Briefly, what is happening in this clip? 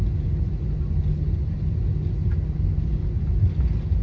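Airbus A320 cabin noise on the ground after landing: the engines run low with a steady hum over the rumble of the wheels on the runway.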